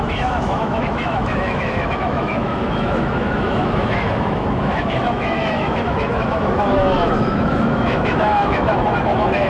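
Emergency-scene street commotion that starts suddenly: an emergency vehicle siren wails, slowly rising and falling in pitch, over people's voices calling and talking over one another and traffic noise.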